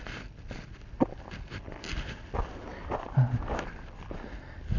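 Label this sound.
footsteps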